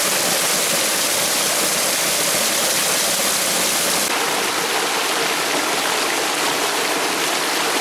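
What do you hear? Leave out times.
Steady rush of a small mountain stream pouring over rock in a short cascade.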